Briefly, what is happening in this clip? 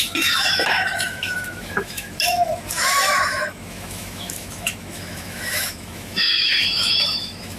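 Close-miked eating sounds: wet chewing and slurping of saucy instant noodles with fried egg, with clicks of a spoon and chopsticks against a metal tray.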